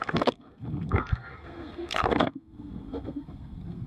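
Water splashing and bubbling against a camera held underwater: three short bursts in the first two and a half seconds, then a quieter, muffled underwater wash.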